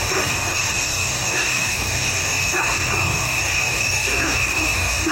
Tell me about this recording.
Sound of insects, Frogs chirping, Ecological pool, Zoom H2n MS+XY